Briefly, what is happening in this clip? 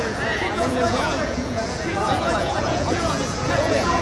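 A crowd of spectators' voices, many people talking and calling out over one another, steady throughout.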